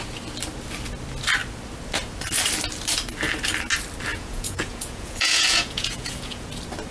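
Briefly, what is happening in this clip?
A Monopoly box and its plastic money tray being handled on a wooden table: scattered light clicks and rattles of plastic and cardboard.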